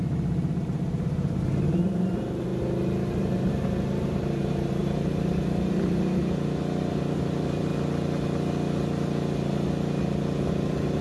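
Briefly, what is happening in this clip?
Twin-turbocharged 347 stroker small-block Ford V8 running on a hub dyno during steady-state tuning.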